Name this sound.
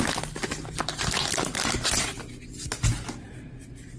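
card pack wrapper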